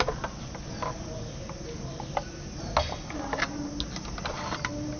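Scattered light plastic clicks and knocks as the hinged rear hopper door and tipping bin of a plastic toy garbage truck are moved by hand.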